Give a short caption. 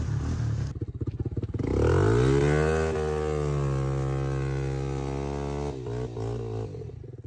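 ATV engine running and revving up and down under load as the quad drives through a muddy trail.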